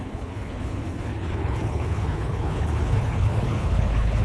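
Low, steady rumble of street traffic, an engine hum that grows gradually louder.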